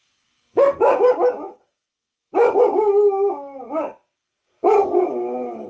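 A dog howling in three drawn-out calls, each sliding down in pitch toward its end. The last call trails off more slowly.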